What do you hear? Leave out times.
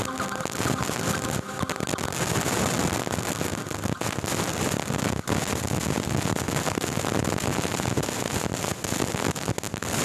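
A steady, crackling rush of outdoor noise with many small pops.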